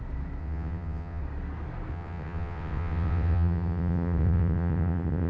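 Scania R620's V8 diesel engine pulling a truck away from a standstill, heard from inside the cab. Its low drone grows louder from about two and a half seconds in as the truck gathers speed, then eases slightly near the end.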